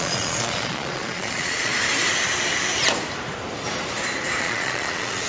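Cordless electric torque gun driving a bolt: a high whine that cuts off sharply about three seconds in, then runs again near the end, over the steady noise of a factory hall.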